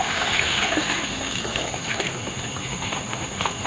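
Water trickling and splashing as a plastic-bottle prawn trap is lifted out of the river and drained, a little louder in the first second.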